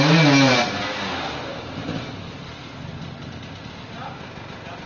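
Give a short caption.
Off-road dirt bike engines revving and bogging as riders work over obstacles.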